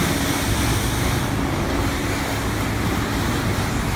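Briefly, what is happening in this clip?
Hand-held pressure spray wand hissing as it blasts water onto a car's body and windows.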